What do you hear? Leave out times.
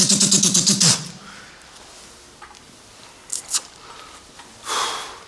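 A man imitating machine-gun fire with his voice.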